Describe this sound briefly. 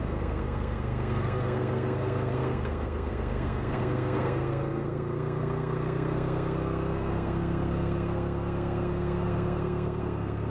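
KTM 1290 Super Duke GT's V-twin engine pulling the motorcycle along, its pitch shifting in steps as the revs change.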